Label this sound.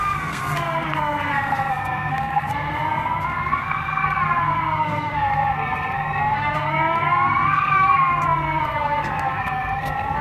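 siren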